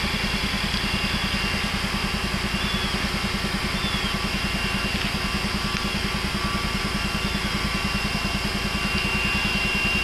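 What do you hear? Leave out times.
Steady diesel engine rumble of CP Rail MLW locomotives working a freight train slowly out of a tunnel.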